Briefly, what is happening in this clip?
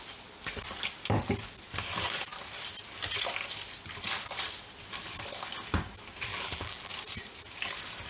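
Hands kneading and squeezing wet minced beef in a plastic bowl: irregular soft squelching and patting, with a few duller knocks.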